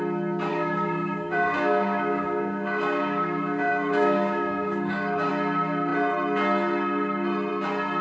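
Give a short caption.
Steel church bells cast by the Bochumer Verein in 1921, swinging and ringing together.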